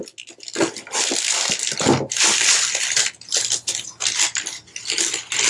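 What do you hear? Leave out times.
Tissue paper rustling and crinkling in irregular bursts, with short pauses, as sneakers are unwrapped and handled in a cardboard shoebox.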